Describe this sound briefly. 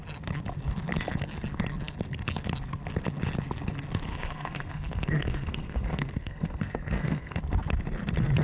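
A disturbed swarm of giant honey bees (Apis dorsata) buzzing in a steady low hum as their comb is cut away, with many sharp clicks and knocks over it.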